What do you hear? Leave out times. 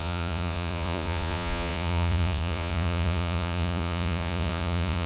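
Baker 3665D band sawmill running steadily, a constant low machine hum with a high hiss over it.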